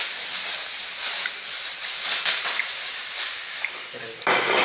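Ripe kepok bananas being squashed and kneaded by a hand in a thin plastic glove, with the glove's crinkling rustle. Near the end a brief, loud voice sound breaks in.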